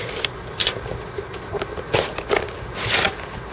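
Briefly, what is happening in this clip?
Cardboard packaging being opened by hand as the inner box is slid out of its outer box: a series of short scrapes and rustles of card against card, with a few light taps.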